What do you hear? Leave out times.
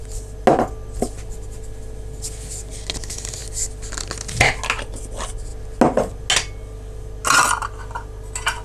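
Kitchen utensils and dishes clinking, knocking and scraping as the cake is prepared.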